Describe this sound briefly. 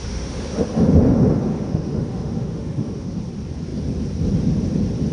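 Thunder rumbling through heavy rain.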